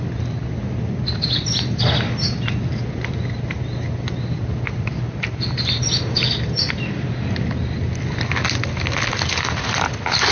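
Small birds chirping now and then over a steady low hum, with a spell of rustling and crackling near the end that is the loudest sound.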